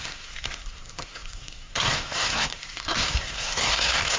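Dry banana-plant leaves and stalk crackling and tearing as they are pulled by hand to take down a bunch of plantains. There is a sharp snap about two seconds in and another a second later, then a longer crackling rustle near the end.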